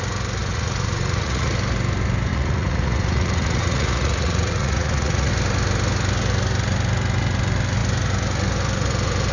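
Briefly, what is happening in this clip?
Cummins Onan QG 6500 propane RV generator being started with its electric starter.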